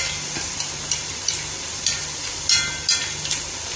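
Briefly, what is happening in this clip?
Vada batter frying in hot oil in a black cheenachatti, giving a steady sizzle. A steel spoon clicks against the pan now and then.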